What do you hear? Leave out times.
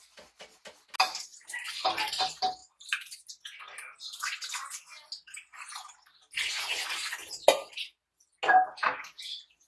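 Water splashing and running in short bursts, with scattered small clicks and knocks.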